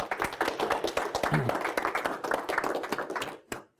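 Audience applauding, the clapping thinning out and stopping near the end.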